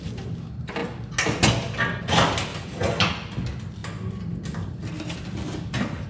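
Sheet-metal body panel and steel patch panel being handled and shifted against each other on a wooden bench: irregular scrapes and light knocks over a steady low hum.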